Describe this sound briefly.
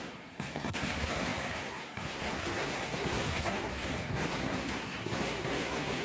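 Diwali firecrackers going off in a loud, dense, rapid run of cracks and bangs, like a long string of crackers.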